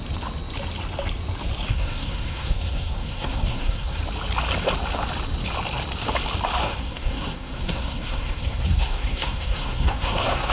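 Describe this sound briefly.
Water splashing and sloshing in a small plastic pool as a dog stamps and snaps at a hose spray.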